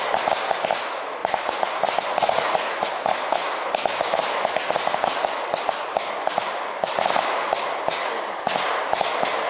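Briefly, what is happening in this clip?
Several handguns firing at once on a firing line.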